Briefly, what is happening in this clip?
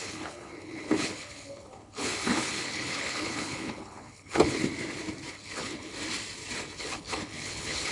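A new car-wash sponge squeezed, pressed and wrung by hand in foamy detergent water: irregular wet squelches and squishes of water and suds.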